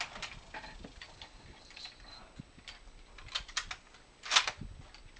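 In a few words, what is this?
rifle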